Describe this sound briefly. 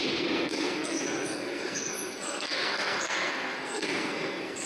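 Sneakers squeaking on an indoor sports floor, with three hard thumps of a futsal ball that echo around a large hall.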